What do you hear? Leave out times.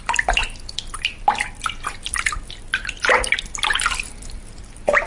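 Small water splashes and drips at the surface of a koi pond, coming in irregular clusters with short pauses between them.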